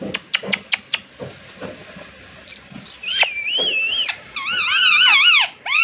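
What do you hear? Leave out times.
Indian ringneck parrot calling.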